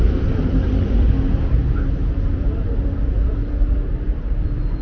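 Road traffic: a continuous low rumble of vehicle engines and tyres, with a steady engine hum running through it.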